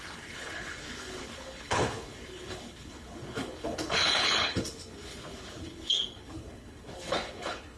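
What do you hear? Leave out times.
Plates and cutlery clinking and knocking as food is served up from the air fryer.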